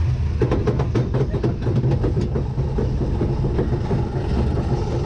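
Caterpillar kiddie roller coaster car running along its steel track: a steady rumble, with a rapid run of clattering clicks starting about half a second in and lasting a couple of seconds, then a rattling rumble.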